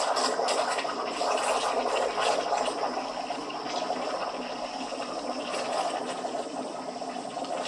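Espresso machine hissing and gurgling: a steady rushing sound that eases off slowly over several seconds.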